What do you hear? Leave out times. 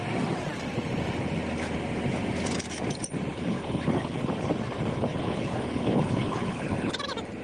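Diesel engine of a truck-mounted crane running steadily while it holds a suspended load on chains, with men's voices calling out.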